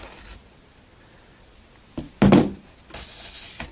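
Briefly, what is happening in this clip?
Metal washing-machine heating elements being handled, clinking and knocking against a plastic bucket and the table: a scattering of sharp knocks.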